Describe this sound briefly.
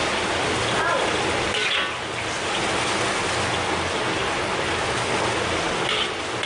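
Hot cooking oil sizzling steadily around half-fried green chilies in a wok while they are scooped out with a wire strainer, with a few sharp metal clinks of the strainer against the wok.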